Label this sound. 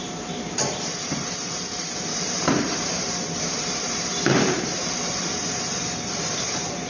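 tire inflation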